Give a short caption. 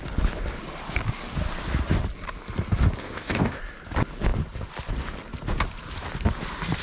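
Footsteps crunching in snow, with conifer branches rustling and scraping against clothing and pack as hikers push through fallen, snow-laden fir trees.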